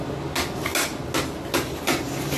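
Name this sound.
plastic packaging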